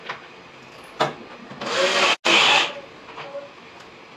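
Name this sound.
power drill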